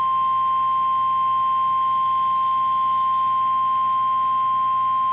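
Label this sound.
EAS alert tone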